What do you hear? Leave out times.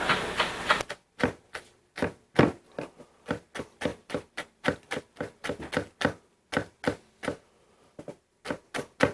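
Chef's knife mincing garlic cloves on a cutting board.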